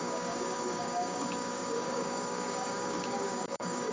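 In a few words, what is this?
electrical hum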